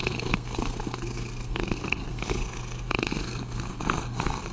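Domestic cat purring steadily close to the microphone, with irregular wet licking clicks as it grooms its paw.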